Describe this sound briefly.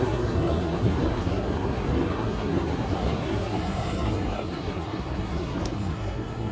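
EF81 electric locomotive hauling a rake of unpowered E235-series cars slowly past at departure.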